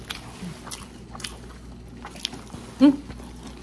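A person chewing food with scattered soft wet mouth clicks and smacks. About three seconds in comes a short, questioning "hm?", the loudest sound.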